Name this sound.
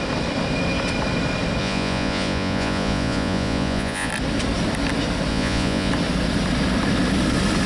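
freight train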